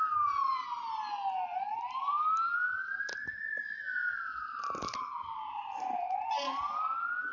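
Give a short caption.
Building fire alarm horns sounding in the temporal-three pattern.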